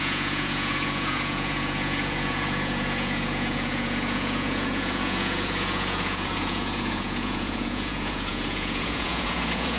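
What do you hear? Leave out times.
Kubota B2601 compact tractor's three-cylinder diesel engine running steadily.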